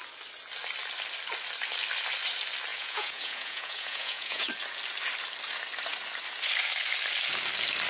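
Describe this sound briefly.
A steady high hiss, shifting in level several times, under light clicks and rustles of gloved hands handling food and dishes.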